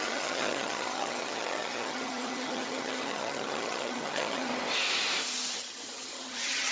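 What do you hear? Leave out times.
A 1927-built type BII U-Bahn train pulling out of an underground station, with its electric motors humming steadily and the cars rumbling as it gathers way.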